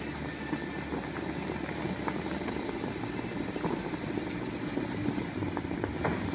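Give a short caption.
Bellagio fountain water jets spraying into the lake.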